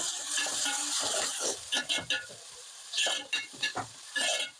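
Food frying in hot oil in a pan: a dense sizzle for the first couple of seconds, then a spatula stirring and scraping through it in about six separate strokes.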